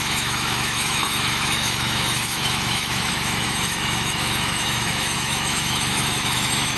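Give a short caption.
A portable rail grinder grinding down the fresh weld on the steel rail head: a dense, harsh grinding hiss over a steady engine hum.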